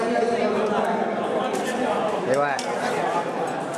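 Voices of children and adults chattering over one another, with a few faint clicks.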